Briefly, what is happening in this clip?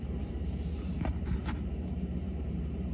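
Steady low hum.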